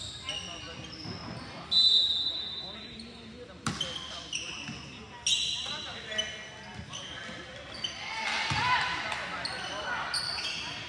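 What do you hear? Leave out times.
Basketball game in a gym: the ball bouncing on the hardwood, short high sneaker squeaks, and players and spectators calling out.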